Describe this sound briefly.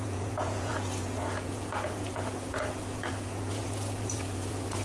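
A plastic ladle stirring and scraping lemongrass, ginger and garlic around a dry stainless steel pot.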